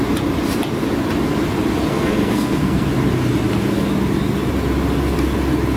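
Steady roadside traffic noise, with a low engine hum that shifts in pitch around the middle, as a vehicle runs close by. A few brief crackles near the start come from a plastic bag being handled.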